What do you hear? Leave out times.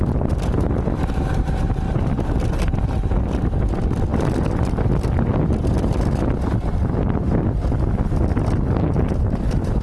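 Honda motorbike engine pulling away.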